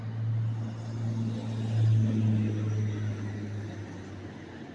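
A motor vehicle's engine hum, steady in pitch, swelling about two seconds in and then fading away.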